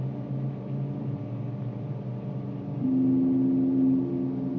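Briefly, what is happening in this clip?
Ambient drone score: layered, steady held tones.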